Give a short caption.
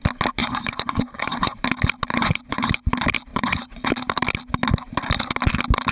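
Jostling noise from a GoPro camera strapped to a running, playing dog: a dense run of knocks, rattles and rubbing against the mount.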